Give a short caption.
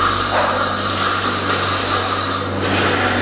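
Brake shoe pieces being pressed and rubbed into place along metal rails, a continuous scraping rub, over a steady low machine hum.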